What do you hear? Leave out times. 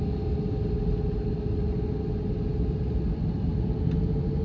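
Airbus A321 jet engines heard from inside the cabin over the wing.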